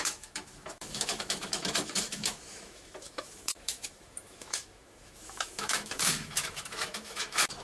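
Thin 0.1 mm stainless steel sheet crinkling and clicking as it is handled and lifted off a laser cutter's honeycomb bed: a string of irregular sharp clicks, busier in the second half.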